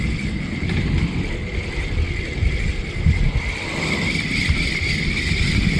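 Low, uneven wind rumble on the camera microphone, with a faint steady high-pitched whine throughout.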